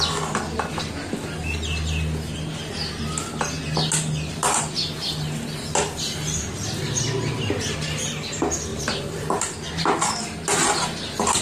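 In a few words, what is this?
spoon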